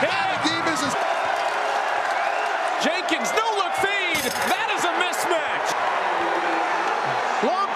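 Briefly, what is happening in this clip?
Basketball game sound on a hardwood court: the ball bouncing and many short sneaker squeaks, over steady arena crowd noise.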